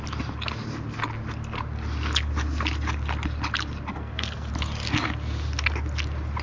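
Close-up chewing of a steak and chicken fajita: a string of irregular wet mouth clicks and soft crunches.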